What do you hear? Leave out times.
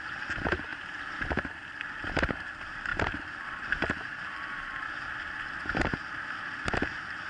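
Dog scooter rolling fast along a paved track, a steady rushing hiss of tyre and wind noise.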